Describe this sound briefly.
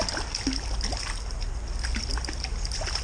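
Shallow stream water running and rippling, with many small, irregular splashes and drips as a wading angler dips his hands and a freshly caught trout into the water.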